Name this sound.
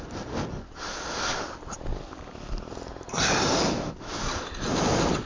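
motorcycle engine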